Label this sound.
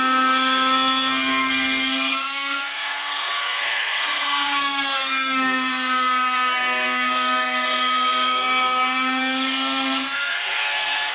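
oscillating multi-tool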